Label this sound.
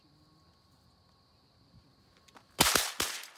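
shotgun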